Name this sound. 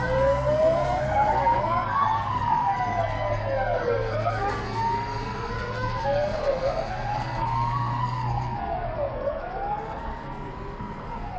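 siren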